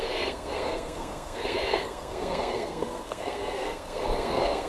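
Dog panting, open-mouthed, in a steady rhythm of about two breaths a second, with one brief thump a little past the middle.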